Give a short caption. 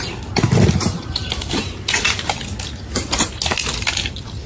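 Cooked snail shells clicking on steel plates as several people pick them up and suck and chew the snails out of them: an irregular run of short sharp clicks and crunches.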